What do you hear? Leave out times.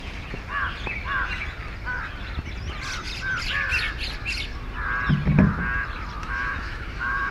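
Birds chirping and calling in open countryside, a steady run of many short calls throughout.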